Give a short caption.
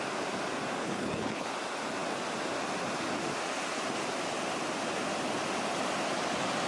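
Ocean surf breaking and washing up the beach in a steady, continuous rush.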